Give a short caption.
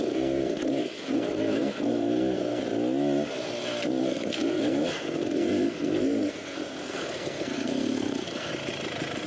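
Beta Xtrainer two-stroke dirt bike engine being ridden on rough trail, its pitch rising and falling constantly with the throttle. There are a few sharp knocks and some clatter.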